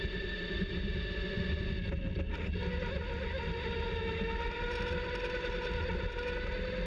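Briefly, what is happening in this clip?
Electric go-kart motor whining, its pitch rising and falling with speed over a steady low rumble.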